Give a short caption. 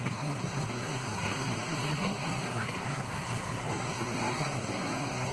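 Wind buffeting the microphone over the steady noise of street traffic and motorbike engines.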